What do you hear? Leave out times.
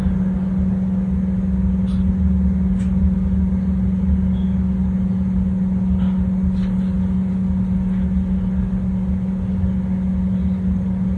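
Steady low drone and rumble.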